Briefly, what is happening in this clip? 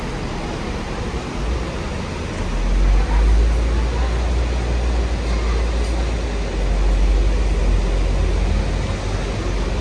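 City street traffic passing.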